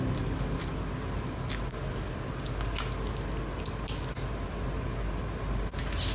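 Light handling of plastic food packaging: a few scattered crinkles and taps over a low steady hum.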